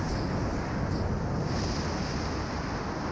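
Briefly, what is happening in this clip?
Wind rushing over the camera microphone during a parachute canopy flight on final approach to landing.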